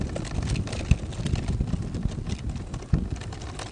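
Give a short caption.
Wind buffeting the microphone in uneven gusts, with light clicking and rattling over it.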